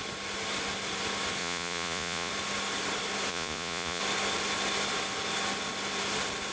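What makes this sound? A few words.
boat engine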